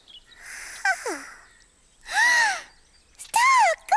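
Two high-pitched, bird-like squawking calls, each rising and falling, about a second apart, the second louder, after a short falling squeak and a soft hiss.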